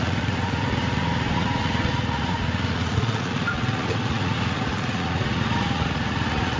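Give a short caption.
Small loader tractor's engine running steadily while its bucket holds the outboard on a chain, with a higher whine that rises and falls in pitch.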